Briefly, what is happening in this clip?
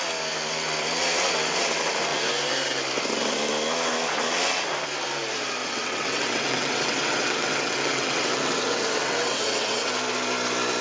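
A 2001 Honda CR250R's single-cylinder two-stroke engine under way on a dirt bike, its revs rising and falling with the throttle.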